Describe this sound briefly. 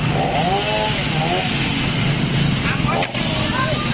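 An engine running steadily, with indistinct voices of people talking over it.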